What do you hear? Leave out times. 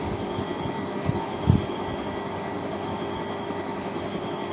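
A steady mechanical hum runs throughout.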